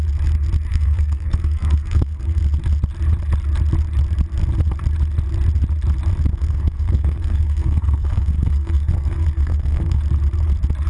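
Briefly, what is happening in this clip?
Mountain bike descending a rough, rooty trail at speed: a steady low wind rumble on the handlebar-mounted camera, with constant rattling and knocking of the bike over roots and rocks.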